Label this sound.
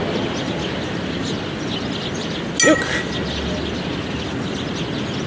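sai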